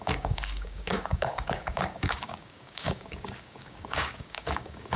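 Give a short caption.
Homemade blue slime, made with shaving cream, being kneaded and stretched by hand, giving off many irregular sticky clicks and pops.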